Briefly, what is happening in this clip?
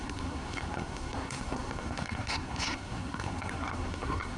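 Scattered light clicks and taps of multimeter probes being handled and touched to an AC adapter's output plug.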